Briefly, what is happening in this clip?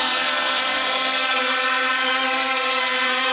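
Truck air horns sounding a long, loud multi-note chord.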